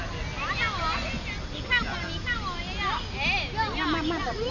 石雕公園, Banqiao Dist., New Taipei City - Children Playground
in the park, Children Playground, Bird calls
New Taipei City, Taiwan, 20 August 2015